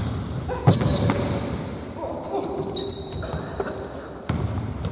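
A basketball bouncing on an indoor court, with a sharp thud about a second in and another near the end, amid short high squeaks of sneakers on the floor.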